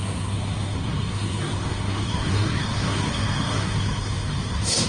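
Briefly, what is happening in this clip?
Kubota rice combine harvester's engine running at high revs.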